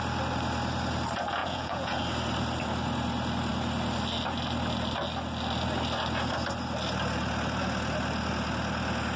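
Backhoe loader's diesel engine running steadily while the rear bucket digs into soil, with several sharp knocks and clunks from the bucket and arm between about one and six and a half seconds in.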